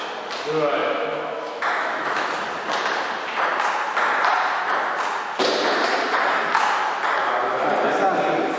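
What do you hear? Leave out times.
Table tennis ball clicking back and forth between paddles and the table in a series of rallies, with short pauses between points. Voices can be heard in the background.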